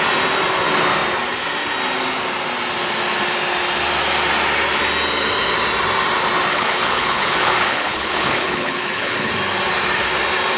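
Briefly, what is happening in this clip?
Kenwood electric hand mixer running steadily, its beaters creaming butter and sugar in a plastic bowl.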